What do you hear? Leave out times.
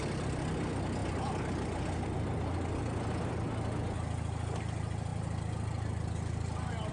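Large crowd of voices shouting together, a dense, loud mass of sound with no clear words.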